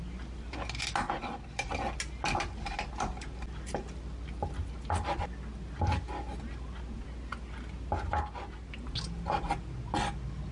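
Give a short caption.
Kitchen knife chopping on a wooden cutting board.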